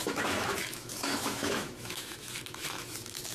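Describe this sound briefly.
Foil trading-card pack wrappers (Panini Select basketball hobby packs) being torn open and crinkled by hand, in uneven bursts of crinkling and tearing.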